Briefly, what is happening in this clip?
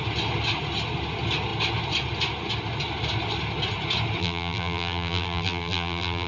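New Holland 1545 combine harvester running steadily while harvesting rice: a low, even diesel engine note under the noise of its cutting and threshing machinery.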